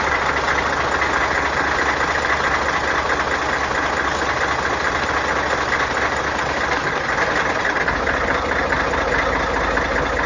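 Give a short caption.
Truck engine idling, a steady low running sound.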